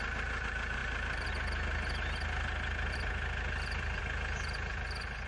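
Tractor engine idling steadily, beginning to fade near the end, with faint short high chirps repeating about twice a second.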